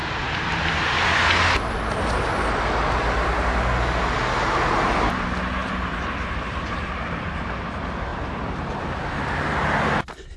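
Steady road traffic noise from cars passing on a city road. About nine and a half seconds in it cuts to a runner's footsteps on a gravel trail, about three steps a second.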